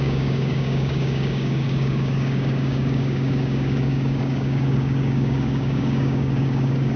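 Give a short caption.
Helicopter in flight, heard from inside the cabin: a loud, steady drone of rotor and engine with a strong low hum.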